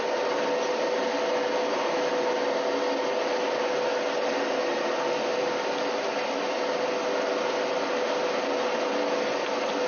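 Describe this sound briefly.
Steady droning hum of running machinery and ventilation, with a few light metallic clicks and taps as fuel injection pump parts are handled.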